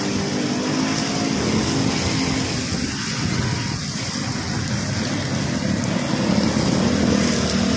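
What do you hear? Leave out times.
A motor running steadily, a low engine-like rumble.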